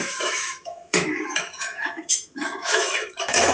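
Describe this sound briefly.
A metal ladle clanking and scraping against an aluminium pressure cooker and small steel bowls, about five separate sharp knocks, each trailing off, as leftover masala is tipped into the pot.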